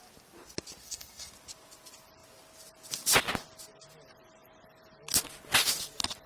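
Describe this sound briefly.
Tinsel and the branches of a silver artificial Christmas tree rustling and crinkling as a kitten paws and moves among them, in a few short bursts.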